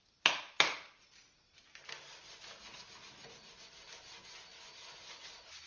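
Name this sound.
sanding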